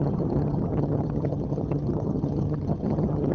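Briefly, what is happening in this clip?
A motorbike being ridden uphill, its engine running under steady wind and road noise. Short bursts of rapid beeping sound several times.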